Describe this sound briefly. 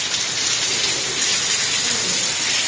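Heavy rain falling steadily on tile roofs and paving, an even hiss.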